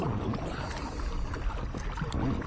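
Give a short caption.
Kayak being paddled.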